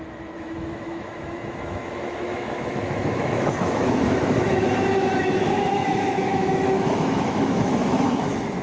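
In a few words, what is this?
train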